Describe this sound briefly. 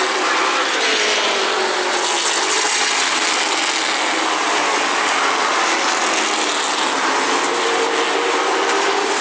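Several late model stock car V8 engines racing together around an oval, their pitch rising and falling as they lift and accelerate through the turns.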